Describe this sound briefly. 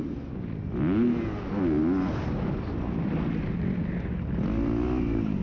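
Motocross bike engine revving under load.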